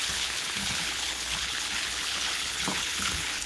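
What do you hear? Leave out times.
Beef cubes and sliced onions sizzling steadily in a frying pan, frying in the beef's own rendered fat with no oil added. A spatula stirs them, with irregular scrapes and knocks against the pan.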